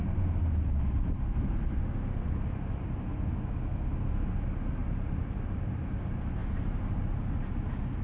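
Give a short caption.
Steady low rumble of a heavy vehicle's engine running, with street traffic noise around it.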